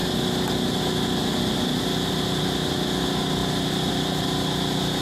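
Steady background hiss and hum with an even high-pitched drone running through it, no distinct calls or events.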